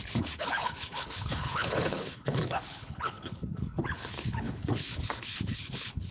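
Irregular rubbing and scraping noise of the camera being handled against cloth, with a fast run of clicks that stops about two and a half seconds in.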